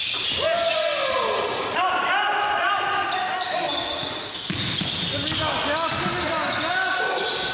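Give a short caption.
Basketball being dribbled on a gym's hardwood floor during play, with players' voices calling out. The sounds echo in the large hall.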